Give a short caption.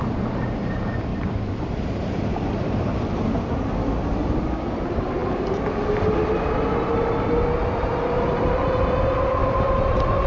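Rize Blade 2 e-bike's motor whining under rushing wind and road noise on the move.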